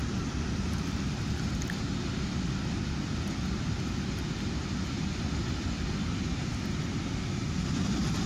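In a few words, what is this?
dam spillway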